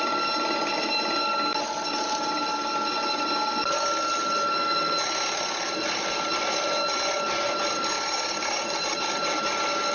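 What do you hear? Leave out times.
Wood lathe running while a hand-held turning tool cuts a large spinning block of wood: a steady high whine under a rough scraping hiss that comes and goes as the tool bites.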